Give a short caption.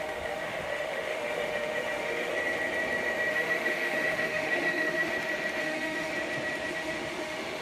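Garden-railway model diesel locomotive running with a steady electric-motor and gear whine as it pulls a long freight train past, the wheels rolling on the track.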